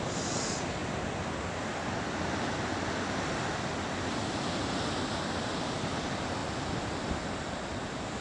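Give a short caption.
Ocean surf and wind, a steady wash of noise that swells slightly now and then.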